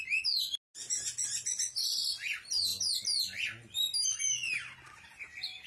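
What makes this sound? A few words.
songbird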